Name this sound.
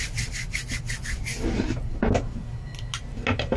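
hand rubbing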